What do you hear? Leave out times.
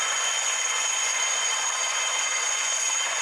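Romanian Air Force IAR 330 Puma helicopter's twin turboshaft engines whining, with steady high-pitched tones over a constant loud rush of rotor and engine noise.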